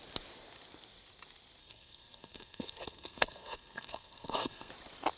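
Close-up eating sounds: a metal fork and tongs clicking against a stainless steel cup, with slurping and chewing of cooked mushrooms. Irregular sharp clicks and a few short slurps, over a faint steady hiss.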